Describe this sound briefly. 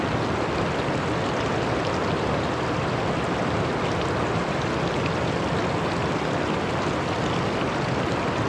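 River water rushing steadily, a continuous even wash of flowing water.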